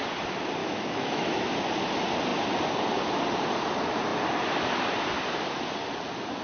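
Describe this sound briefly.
Ocean surf.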